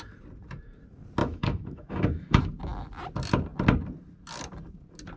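Ratchet wrench with a 13 mm socket loosening the bolts at the base of a VW Beetle's shift lever: a string of irregular ratchet clicks and metal clacks.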